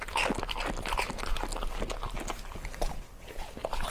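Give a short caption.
A golden retriever chewing and crunching food, cucumber among it, in a loud, close, continuous run of crisp crunches, with a couple of brief lulls between mouthfuls.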